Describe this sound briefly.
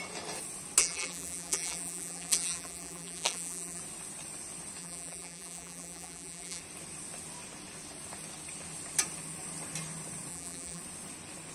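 A samak-flour puri sizzling steadily as it deep-fries in hot ghee in a metal kadhai.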